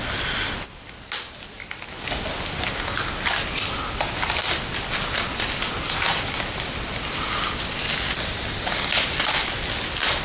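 Clear plastic shrink wrap crinkling and crackling in irregular bursts as it is peeled off a Blu-ray case, after a brief near-quiet moment about half a second in.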